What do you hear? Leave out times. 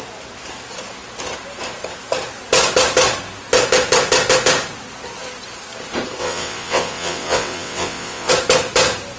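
A spoon stirring and scraping the frying onion and spice base in a pan, with scattered knocks against the pan over a low steady sizzle.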